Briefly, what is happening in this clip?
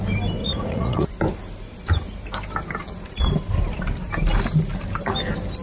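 Wet squelching, smacking and squeaking of gloved hands working a thick marinade into a raw whole chicken in a glass baking dish, in irregular small clicks and short squeaks.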